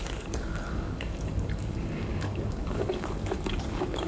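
Soft wet squishing with small clicks and cracks: cooked crayfish (spiny lobster) meat being pulled from the shell by gloved hands, along with chewing.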